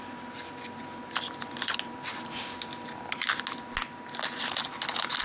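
Clear sticky tape crinkling and crackling as fingers handle it and press it onto a Nokia N8's plastic top cover, with scattered sharp clicks. Quiet for the first second or so, then busiest in the second half.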